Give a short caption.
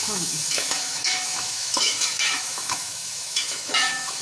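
Onions, koftas, tomato and garlic-ginger paste frying in hot oil in a pot, with a steady sizzle, while a metal spatula scrapes and clinks against the pot as the mixture is stirred.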